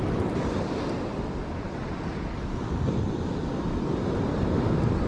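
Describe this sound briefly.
Surf washing up and draining back on the shore, with wind buffeting the microphone; the rush swells and eases as waves come in.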